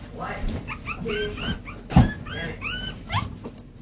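Newborn puppies whimpering while nursing: a quick series of short, high squeaks, each rising and falling in pitch. About halfway through there is a single sharp knock, the loudest sound.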